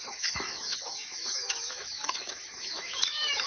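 Close-miked chewing of shell-on shrimp and rice, with sharp clicks of wooden chopsticks against a porcelain bowl. A few short animal calls and a run of high, repeated chirps sound in the background.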